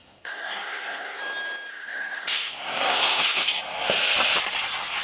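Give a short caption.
Surface of a freshly engraved wooden block being sanded.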